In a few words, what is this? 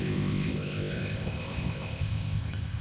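engine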